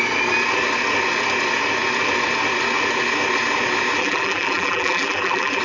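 KICHOT 800W stand mixer running with its wire whisk beating heavy cream. The motor's whine rises in pitch in the first second as the speed dial is turned up toward high, then holds at a steady pitch.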